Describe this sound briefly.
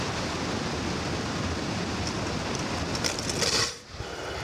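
A flaming gel stream shot from a remote-controlled well-ignition launcher.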